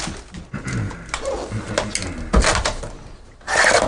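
Cardboard card box being handled and opened: scattered knocks and short scrapes of cardboard, with a sharp knock in the middle and a longer, louder cardboard scrape near the end as the box is opened.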